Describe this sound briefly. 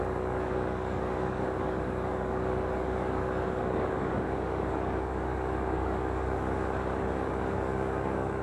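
Multirotor drone's electric motors and propellers whirring steadily at an even pitch, heard close up from the onboard camera.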